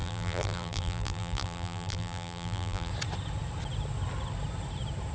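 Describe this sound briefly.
Watermelon being bitten and chewed.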